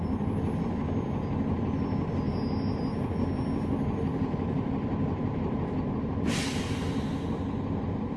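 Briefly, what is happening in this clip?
Cummins ISL9 inline-six diesel engine of a 2011 NABI 416.15 transit bus with a ZF Ecolife automatic transmission, running steadily as heard from inside the bus.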